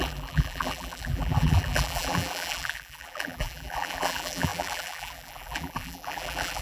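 Splashing of a swimmer's arm strokes in open water, a soft irregular churning with scattered small splashes.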